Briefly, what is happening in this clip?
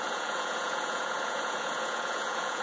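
Film projector running steadily, its motor and film mechanism giving an even hum with a fixed whine.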